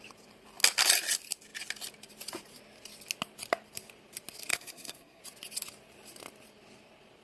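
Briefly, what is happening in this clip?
Small plastic toy packaging handled between fingers: a miniature printed shopping bag being unfolded.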